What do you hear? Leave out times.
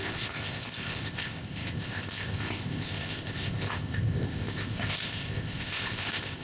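Leaves and branches of a waru tree rustling, with scattered sharp clicks and snaps as the branches are grabbed and pulled.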